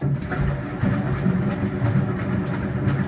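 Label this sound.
washing machine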